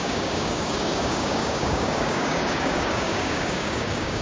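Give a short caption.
Ocean surf washing continuously on a beach, a steady hiss with no separate wave crashes.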